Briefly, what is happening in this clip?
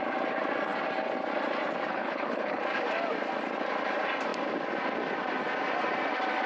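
A steady mechanical engine drone holding one pitch throughout, with shouting voices now and then.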